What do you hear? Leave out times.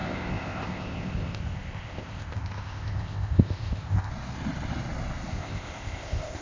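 Jeep Cherokee 4x4 driving past close by through snow and puddle ice.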